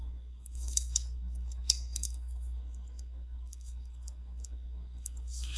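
Stylus tapping and scratching on a tablet screen while handwriting: irregular light clicks and scratches, over a steady low hum.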